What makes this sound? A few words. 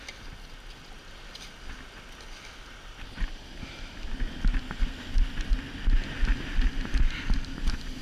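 footsteps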